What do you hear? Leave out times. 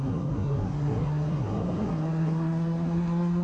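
BMW 318ti Cup race car's four-cylinder engine running hard under racing load.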